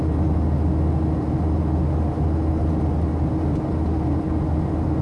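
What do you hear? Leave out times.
Steady cabin noise of an airliner climbing out after takeoff: jet engine and airflow drone heard from inside the cabin, with a constant low hum.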